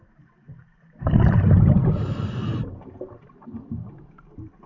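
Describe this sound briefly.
A scuba diver breathing underwater through a regulator.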